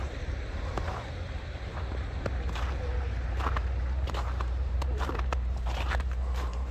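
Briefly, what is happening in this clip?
Footsteps crunching on fresh snow at a walking pace: a run of short, sharp crunches over a steady low rumble.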